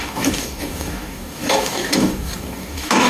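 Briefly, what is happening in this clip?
Scattered metallic clicks, clinks and knocks of hand tools at a disc brake caliper: a C-clamp being wound and handled after pushing the caliper piston back.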